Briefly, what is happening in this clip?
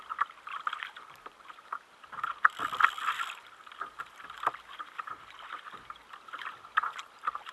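Small waves lapping against a plastic sit-on-top kayak's hull in irregular little splashes and knocks.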